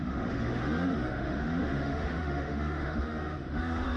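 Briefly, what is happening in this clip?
Off-road racing engine heard onboard, revving up and down hard without letup as the throttle is worked along the trail.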